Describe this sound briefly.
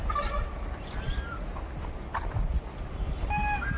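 Birds calling outdoors.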